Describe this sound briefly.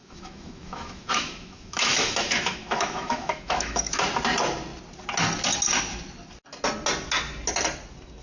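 Spanner and pliers clinking, knocking and scraping against an air conditioner compressor's copper pipe fittings and service valves as they are worked loose: a run of sharp metal clicks and knocks in clusters, broken by two short gaps.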